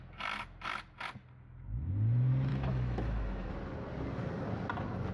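BMW E36 M3's straight-six engine idling through a newly installed aftermarket exhaust, with a few short scuffing noises in the first second. About two seconds in, a single throttle blip rises and falls, and the engine then settles back to a steady idle.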